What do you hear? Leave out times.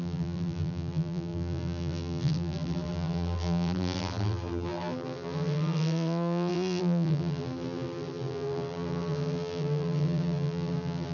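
Dodge Viper GTS V10 engine heard from inside the car, running at steady revs while driving.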